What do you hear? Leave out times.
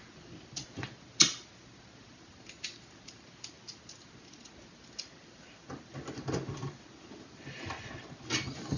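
Screwdriver driving the side-panel screws into a desktop PC's steel case: faint scattered clicks, taps and short scrapes of the driver bit, screws and hand on the sheet metal.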